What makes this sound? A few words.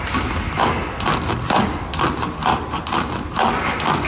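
sound sculpture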